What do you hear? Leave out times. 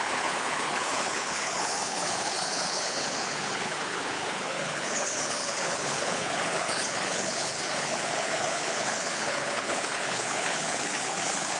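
Go-kart engine running steadily as the kart laps an indoor track.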